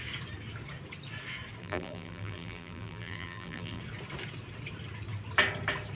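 Steady running and bubbling water from an aquarium's overhead filter and aeration, with two brief sharp sounds, one about one and a half seconds in and a louder one near the end.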